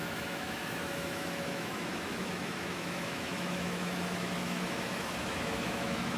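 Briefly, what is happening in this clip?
Wire-drawing machines running as they draw ER70S-6 steel welding wire.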